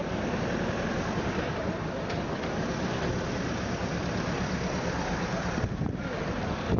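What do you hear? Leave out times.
Blackpool Balloon double-decker electric tram running close by on the promenade track, a steady low rumble, with wind buffeting the microphone.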